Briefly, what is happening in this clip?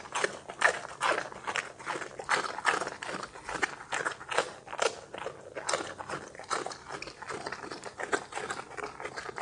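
A Doberman chewing raw green vegetable pieces: steady, irregular wet crunching and clicks of teeth, with a couple of louder crunches.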